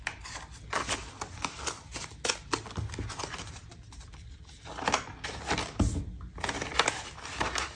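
Dollar bills and the pages of a ring-binder cash envelope being handled: rustling paper and a run of light clicks and taps, quieter for a moment around the middle.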